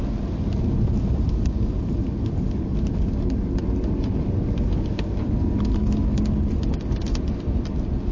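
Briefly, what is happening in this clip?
Mazda RX-8 driving on a rain-soaked road, heard from inside the cabin: a steady rush of tyres on wet tarmac with the engine running underneath, and raindrops ticking sharply on the car.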